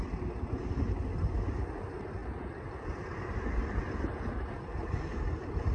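Engine of a 2019 International ambulance running at low speed as it pulls out of the station bay, a steady low rumble with wind buffeting the microphone.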